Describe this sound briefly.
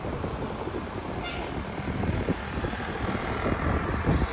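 Road traffic passing on the highway below, with wind buffeting the microphone in uneven gusts.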